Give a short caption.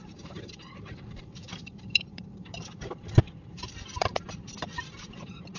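Kitchen food prep: a spoon clinking and scraping in a glass mixing bowl of pasta, with scattered sharp knocks of jars and utensils on the counter.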